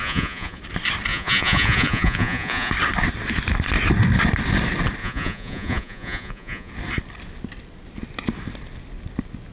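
Knocks and scraping from a handheld action camera being jostled as snowboarders tumble on snow beside it. The knocks are loudest around one and a half seconds in and again around three and a half seconds in, then thin out to scattered light knocks.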